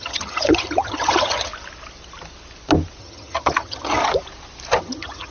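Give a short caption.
Canoe paddle strokes through calm water.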